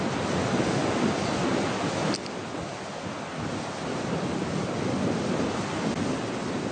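Rough storm surf breaking and washing up a sand beach in a steady rush, with wind gusting on the microphone. The sound shifts abruptly about two seconds in.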